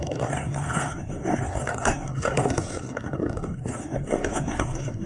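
Beauty products and their packaging being handled and rummaged through: faint crinkling and rustling with a few sharp taps, the sharpest about two seconds in.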